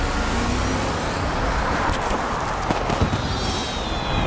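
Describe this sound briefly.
Fireworks banging and crackling.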